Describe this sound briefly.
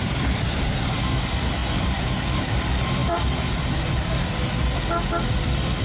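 Engines of slow-rolling lowrider cars rumbling steadily, with voices in the crowd.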